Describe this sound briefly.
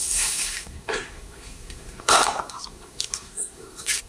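Slime ASMR.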